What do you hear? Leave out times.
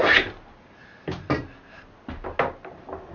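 Metal hand plane shaving a wooden edge in separate strokes.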